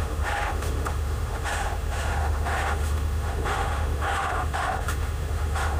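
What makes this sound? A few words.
marker pen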